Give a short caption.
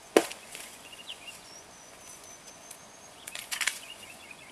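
Axe chopping into dry dead wood on a downed log.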